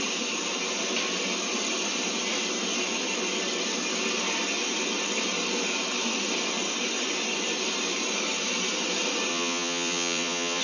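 Sink faucet running steadily as a wash basin is rinsed under the tap water, the rinse step after washing it with soap.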